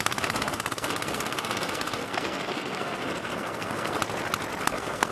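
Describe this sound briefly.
Lombardini 325 cc single-cylinder diesel engine in a converted Royal Enfield Bullet motorcycle, running under way with rapid, even exhaust beats.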